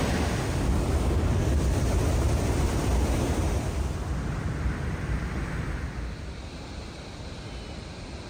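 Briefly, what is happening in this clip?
Mountain river rushing over boulders, a steady roar of white water.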